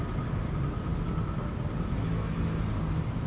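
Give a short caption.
City street traffic: road vehicles running past in a steady wash of engine and tyre noise.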